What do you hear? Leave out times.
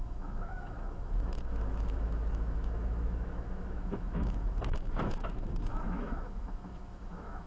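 Steady engine and tyre rumble heard from inside a vehicle driving on a snowy highway.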